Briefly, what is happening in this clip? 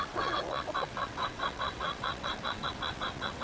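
Red junglefowl rooster calling.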